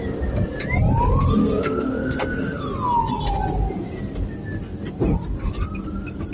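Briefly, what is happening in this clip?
A siren wailing.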